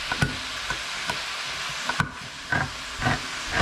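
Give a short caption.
Beef and pork mince with onions frying in a hot pan: a steady sizzle.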